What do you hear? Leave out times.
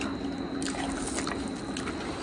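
Close-miked chewing of a mouthful of rice and curry eaten by hand.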